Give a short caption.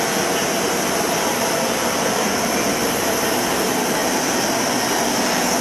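Steady rushing noise of an electric-stirred kettle popcorn machine heating its oil: the gas burner under the kettle burning, with the stirring motor turning slowly.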